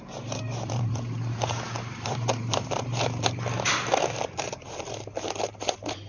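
Scissors cutting through a woven plastic rice sack: a run of repeated snips with scraping and crackling of the stiff plastic. A low steady hum sits underneath.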